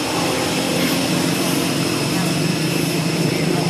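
Steady low engine drone, like a motor running at constant speed, with a thin steady high tone above it.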